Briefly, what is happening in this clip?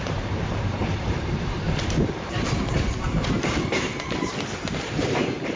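Passenger train running along the track, heard from aboard a carriage: a steady rumble with scattered clicks of the wheels over the rails.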